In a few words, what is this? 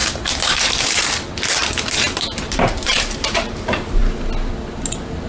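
card pack wrapper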